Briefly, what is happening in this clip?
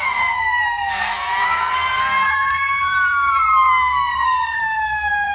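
Fire engine sirens.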